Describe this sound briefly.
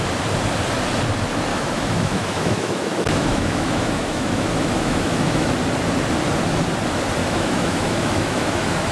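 Steady rushing noise of wind and heavy ocean surf from large breaking waves.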